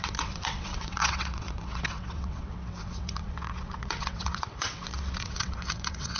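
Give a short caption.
Plastic stickers and wrapping being peeled, torn and crinkled off a hard plastic L.O.L. Surprise ball, with scattered sharp clicks and snaps as the plastic shell is handled and pried at.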